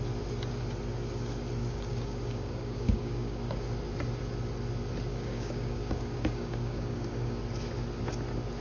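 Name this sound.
spoon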